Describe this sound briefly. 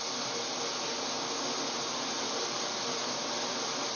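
Mirable shower head running at full flow, its straight spray hitting a plastic stool in a bathtub: a steady hiss of water.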